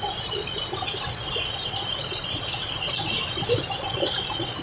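Low, steady rush of water spilling over a small weir into a stream, with a thin high insect chirring above it.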